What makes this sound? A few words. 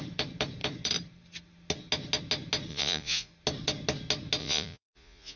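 hammer on anvil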